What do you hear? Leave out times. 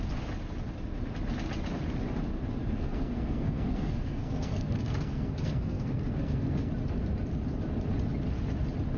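Airbus A350-900 cabin noise on final approach: a steady rush of airflow and engines.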